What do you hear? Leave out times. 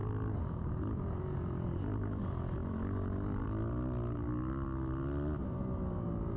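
Honda XR100R's small air-cooled single-cylinder four-stroke engine under hard riding on a motocross track, revving up and falling back again and again, heard from the rider's helmet camera.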